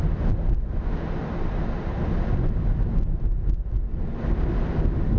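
Car interior noise picked up by a dashcam: a steady low rumble of engine and tyres on a rough concrete track at low speed, with a higher hiss swelling twice.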